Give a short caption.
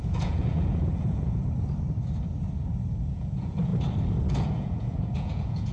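High-reach Hitachi ZX1000K demolition excavator running with a loud, steady low rumble, with a few sharp knocks and bangs at intervals.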